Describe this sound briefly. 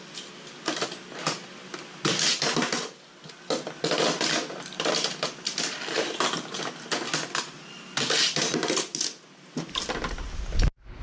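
Die-cast toy cars and plastic Hot Wheels track pieces clattering: irregular clusters of sharp clicks and rattles as cars are pushed through the jump loop stunt and knock against the track and the hard tabletop.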